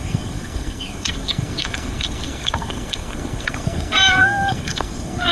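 A kitten meowing twice: one call about four seconds in, then a louder one near the end. Before the calls there are scattered small clicks and crunches of someone chewing.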